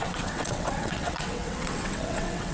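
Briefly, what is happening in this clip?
Typing on a computer keyboard: irregular key clicks as numbers and Enter are keyed into a spreadsheet, over a steady low hum.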